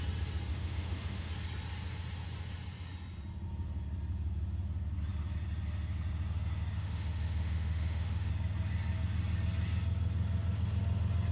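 Freight train noise: the rear of a train with its rear diesel locomotive moving away, with loud rail hiss, then, after a sudden change about three and a half seconds in, a steady low diesel rumble growing louder as a GE ES44DC-led freight approaches.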